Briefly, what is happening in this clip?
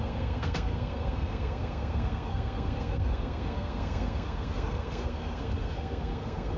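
Steady low hum of an Airbus A350 cockpit with its aircraft systems powered, with a few sharp clicks.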